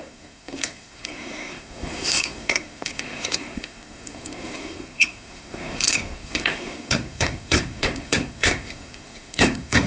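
Hand hammer tapping lightly on a hot ram's head forged from half-inch square bar, lying on the anvil face, to straighten the piece after its horns are bent. The taps are sparse at first, then come in a quicker run in the second half.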